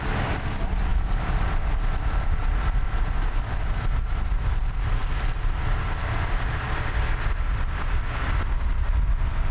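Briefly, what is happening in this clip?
Diesel tractor engines running steadily under load as the tractors pull ploughs through the soil.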